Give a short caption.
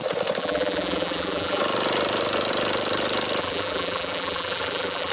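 DM1 model two-cylinder steam engine running with a rapid, even mechanical beat.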